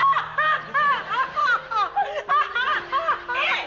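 A woman laughing: a long, rapid string of high-pitched 'ha-ha' bursts, about three a second.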